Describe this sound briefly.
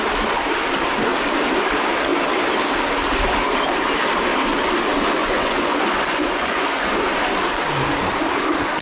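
Steady rush of swift river current flowing past bridge piers.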